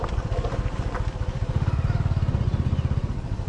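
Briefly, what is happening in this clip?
Small motorcycle engine running as the bike rolls over a rough dirt and stony track.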